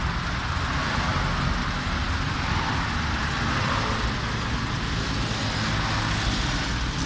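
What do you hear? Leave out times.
Steady road traffic on a city street, cars running by with a constant low rumble. Dry fallen leaves rustle and crunch now and then as a dog sniffs and steps through them.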